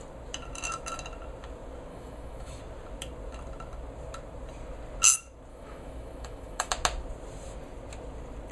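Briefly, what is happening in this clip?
Light scattered clicks and taps of hands handling a patio door foot lock and its small hardware against an aluminium sliding door frame and track.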